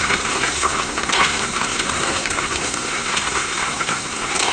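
Beer-battered fish pieces frying in shallow hot canola oil: a steady sizzle with scattered pops and crackles, a couple of them sharper.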